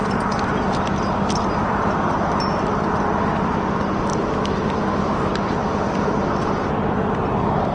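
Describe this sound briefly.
An engine running steadily at a constant speed, with a few faint clicks over it.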